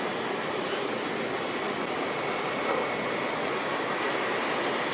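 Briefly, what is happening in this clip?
The four General Electric CF6-80C2 turbofans of a Boeing 747-400 freighter running on the runway for departure: a steady jet rumble with a thin whine on top.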